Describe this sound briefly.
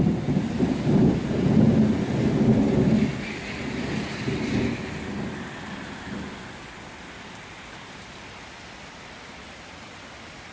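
Steady rain hissing throughout.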